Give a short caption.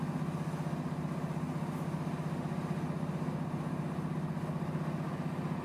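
Diesel train's underfloor engine running at a steady drone, heard from inside the carriage as the train travels.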